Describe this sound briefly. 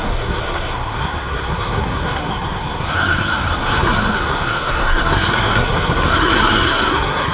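Honda Africa Twin's parallel-twin engine running as the motorcycle rides slowly over a rough gravel track, heard through steady wind and road noise on the bike-mounted camera.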